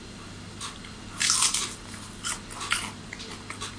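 A child biting and chewing a crisp lettuce leaf: a few short, faint crunches, the biggest about one and a half seconds in, then smaller ones.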